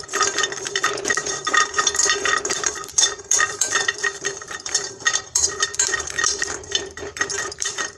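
A metal spoon stirring almonds in a dry stainless steel kadhai, with rapid irregular scraping and clinking against the pan. The almonds rattle and crackle lightly as they dry-roast without ghee. A steady hum runs underneath.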